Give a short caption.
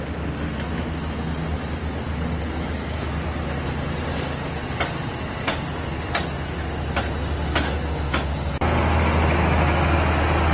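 Steady low drone of an engine running on the site, with groups of sharp taps of a steel trowel on hollow clay bricks as they are set in mortar.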